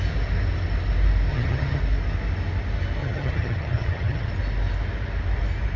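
Low rumble of a freight tank train moving away past the crossing, fading slowly.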